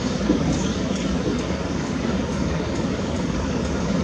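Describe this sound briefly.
Steady outdoor ambience of murmuring voices and distant traffic hum.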